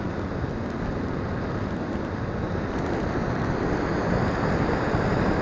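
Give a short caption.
Onboard sound of a radio-controlled flying wing in flight: a steady rush of wind over the small camera's microphone, with a faint high motor-and-propeller whine that rises and falls with throttle.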